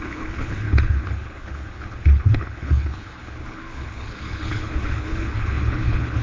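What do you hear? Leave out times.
Wind rushing over a motorcycle helmet camera's microphone while riding, with the motorcycle running underneath.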